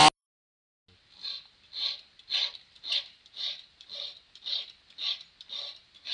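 Stihl 070 two-stroke chainsaw running at high revs, cut off abruptly just after the start. After about a second of silence come about ten soft, even scraping strokes, roughly two a second.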